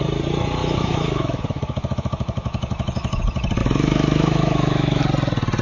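Single-cylinder engine of a Bajaj Boxer motorcycle converted into a three-wheeled mini tractor, chugging at low revs with even firing pulses. From about three and a half seconds in it opens up and runs louder as it pulls a weeding tool through the soil.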